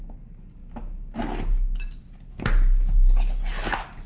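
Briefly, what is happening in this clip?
Packing tape on a corrugated cardboard case being slit with a blade and torn away, and the cardboard flaps pulled open.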